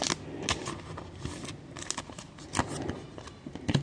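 Thin clear plastic wrapping crinkling and crackling as it is handled and crumpled, a string of sharp irregular crackles, loudest in the first second.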